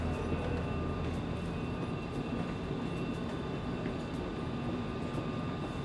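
Inside a commuter train carriage: the steady rumble of the train, with a low hum that eases off about one and a half seconds in and a faint, steady high whine above it.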